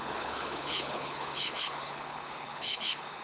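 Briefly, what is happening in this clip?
Male common true katydid (Pterophylla camellifolia) calling for females.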